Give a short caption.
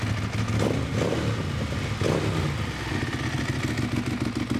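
Ducati 1198's L-twin engine running at idle.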